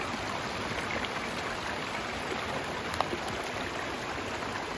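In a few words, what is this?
stream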